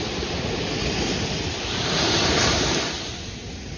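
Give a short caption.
Caribbean Sea waves breaking and washing back.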